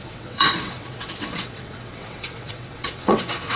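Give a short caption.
A knife sawing through a baked crescent-dough crust and scraping and clicking against a ceramic baking dish, with a few sharp knocks.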